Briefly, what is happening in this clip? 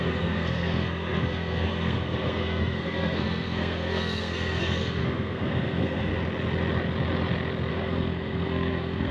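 Motorcycle engine running steadily at cruising speed, with continuous road and air noise.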